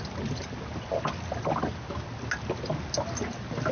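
Small wooden boat rocking at sea: irregular light knocks and water sounds against the hull, with one sharper click about two and a half seconds in.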